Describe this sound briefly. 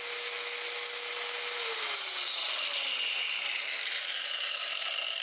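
Bosch PWS 850-125 angle grinder.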